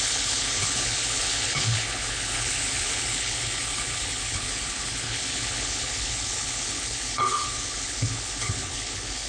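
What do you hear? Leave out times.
Onion and strips of beef sizzling as they fry in a stainless steel pan and are stirred.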